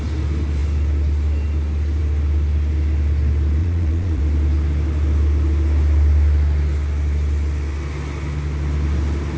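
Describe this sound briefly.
Diesel-hauled passenger train pulling out of the station, its coaches rolling past with a loud, steady low rumble.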